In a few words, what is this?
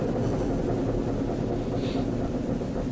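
car interior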